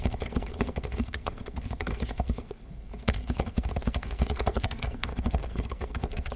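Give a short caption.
Fast typing on a Mark65 65% mechanical keyboard with Krytox 205g0-lubed Silent Alpaca V2 silent linear switches and HyperX Pudding keycaps.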